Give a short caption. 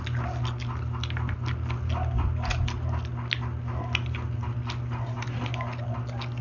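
Close-miked eating: several people chewing and lip-smacking on grilled barbecue skewers, many small wet clicks.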